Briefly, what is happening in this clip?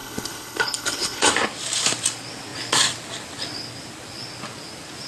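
A few scattered light knocks and clicks as a knife and hand handle a block of soft fresh cheese over a plastic bowl.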